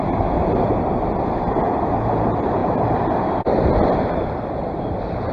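Small waves washing onto a sandy beach, mixed with wind on the microphone, as a steady rushing noise. It breaks off for an instant about three seconds in, then carries on a little quieter.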